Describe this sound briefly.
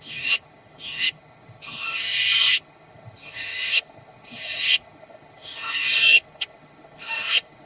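Kupa Manipro electric nail drill (e-file) running with a steady motor hum.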